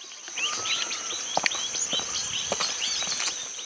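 Outdoor ambience of a steady, high-pitched insect drone with many short bird chirps and calls over it, and a few sharp clicks.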